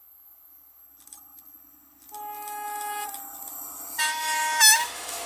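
Horn of a DB class 218 diesel locomotive sounding two blasts as it approaches: a lower tone, then a louder, higher tone that sags in pitch as it cuts off. The rumble of the locomotive and its train of track-maintenance wagons swells up as it passes close by near the end.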